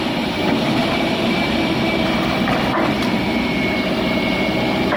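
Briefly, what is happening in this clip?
Heavy demolition machinery running steadily.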